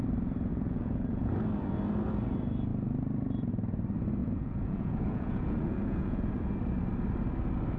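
Sport motorcycle ridden slowly in a low gear, its engine running steadily close to the microphone, with other motorcycles and scooters running just ahead.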